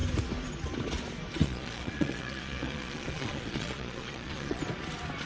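A horse cantering on arena sand, its hoofbeats landing as irregular low thuds.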